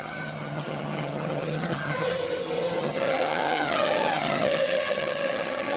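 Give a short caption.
Formula One cars' 3.0-litre V10 engines running at speed with a high, screaming note.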